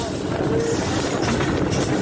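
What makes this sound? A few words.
train horn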